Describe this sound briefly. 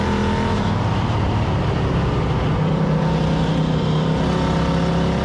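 Stock car engine heard from inside the roll-caged cockpit, running hard under racing load. Its pitch drops and climbs again several times as the throttle is lifted and reapplied.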